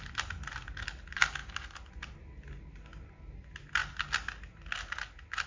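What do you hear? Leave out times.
Plastic layers of a 3x3 Rubik's cube clicking as they are turned by hand, in quick runs of several clacks with short pauses between: a sequence of turns carried out as a solving algorithm to place the last-layer corners.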